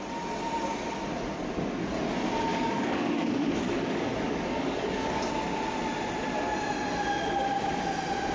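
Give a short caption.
CPTM electric multiple-unit train pulling into the platform and slowing, its wheels rumbling on the rails under an electric whine that slides slowly down in pitch as it brakes.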